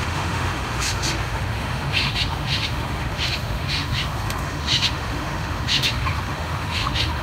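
Six-week-old turkey poults peeping: a dozen or so short, high peeps, often in quick pairs, over a low steady rumble.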